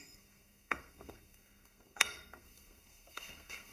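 Metal clinks and knocks as a large socket is fitted over the nut on a motorcycle's primary drive. There is one sharp clink about a second in and a louder one a little after two seconds.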